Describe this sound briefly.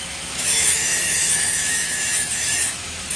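Electric blower forcing air into a charcoal forge: a steady rushing noise over a low motor hum.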